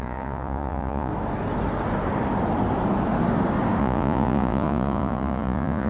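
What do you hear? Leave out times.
Crows cawing over distant traffic.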